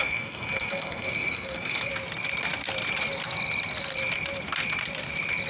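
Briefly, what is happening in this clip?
Wood campfire crackling, with irregular sharp pops. Behind it runs an evenly repeating night ambience.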